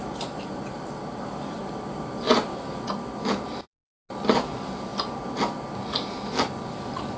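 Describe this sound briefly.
A person eating with chopsticks: wet chewing clicks and lip smacks, with now and then a chopstick tap on a ceramic dish, over a steady background hiss.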